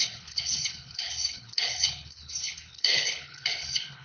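Kitchen knife cutting thinly rolled dough on a rolling board: quick repeated strokes, about two a second, the blade scraping and tapping against the board as it scores the sheet into nimki strips.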